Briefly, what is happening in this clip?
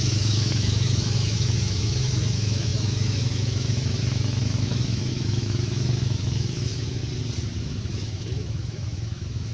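An engine running steadily with a low hum, growing gradually fainter.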